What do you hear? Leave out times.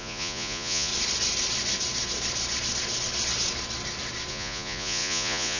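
Hand wet-sanding with 500-grit wet/dry sandpaper, flattening a urethane clear coat on a woodgrain glove box door.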